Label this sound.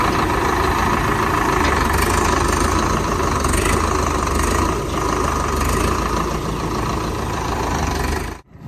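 engine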